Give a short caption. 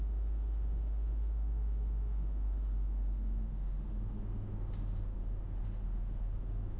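Route bus heard from inside the cabin while driving: steady engine drone and road rumble.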